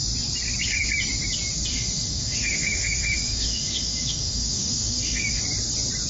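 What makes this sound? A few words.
insects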